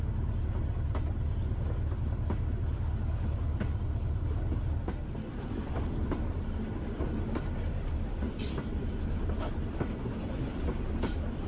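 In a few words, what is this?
diesel train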